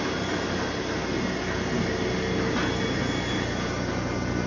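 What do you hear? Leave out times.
Woodshop machinery running steadily: a continuous mechanical din with a steady high whine over it.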